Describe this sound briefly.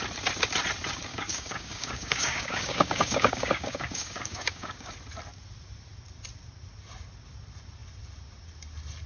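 Suncast plastic hose reel turning as a 100-foot garden hose is pulled off it and dragged out across grass, an irregular rustling crackle.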